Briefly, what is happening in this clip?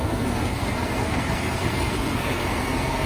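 David Brown 995 tractor's three-cylinder diesel engine running steadily while towing a trailer heavily loaded with firewood logs.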